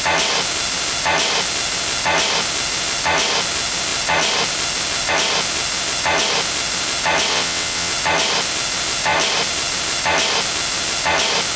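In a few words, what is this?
static noise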